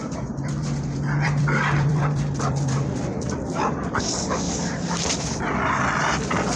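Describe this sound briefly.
Two dogs play-wrestling up close: short dog vocal sounds among scuffling and scraping on gravel.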